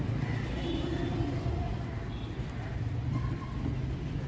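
Roadside traffic noise: a steady rumble of passing vehicles.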